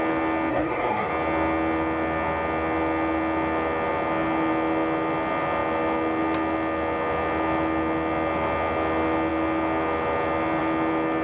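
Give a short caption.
Airbus A320 cabin noise in flight, heard from inside the cabin: the jet engines and airflow making a steady drone with several steady tones.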